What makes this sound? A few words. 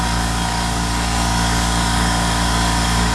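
motor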